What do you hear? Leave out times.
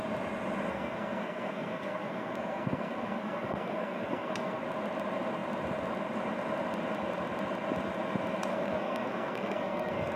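Vintage Helen Curtis hood hair dryer's blower running steadily, a fan whir with a constant hum, with a few light clicks of handling.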